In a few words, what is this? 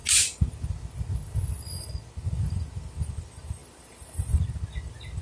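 gunshot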